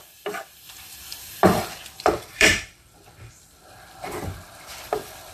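Wooden spatula knocking and scraping against a non-stick frying pan as shrimp sautéing in butter are stirred: a handful of separate strokes, with a quiet stretch just past the middle.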